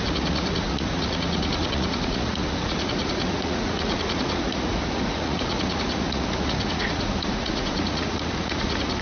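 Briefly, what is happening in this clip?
Light ticks and taps of a fingertip flicking and tapping across a smartphone's glass touchscreen while scrolling a list, coming in quick little clusters over a steady low hum.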